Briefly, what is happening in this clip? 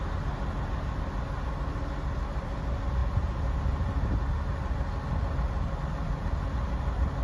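Freightliner M2 grapple truck's Cummins ISC inline-six diesel running steadily while the hydraulic dump body is raised.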